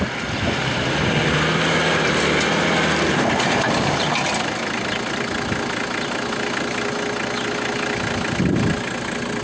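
Land Rover Defender engine revving hard as the 4x4 climbs a steep rocky track, louder for a few seconds, with sharp clicks of stones under the tyres about four seconds in. The engine then settles back to a steadier, quieter running, and a short thump comes near the end.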